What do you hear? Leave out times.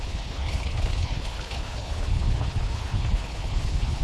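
Wind moving through the leaves of hardwood trees, a steady rustling hiss.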